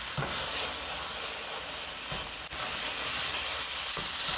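Mozzarella and cream cheese sizzling in a nonstick frying pan over low heat, with a steady hiss, while a silicone spatula scrapes and stirs them, giving a few light taps against the pan.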